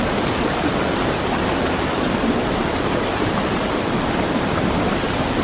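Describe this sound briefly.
Torrent of floodwater rushing, a steady loud wash of water noise.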